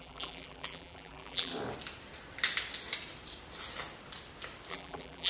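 Eating sounds from snow crab meat being chewed: a string of sharp, wet mouth clicks and lip smacks.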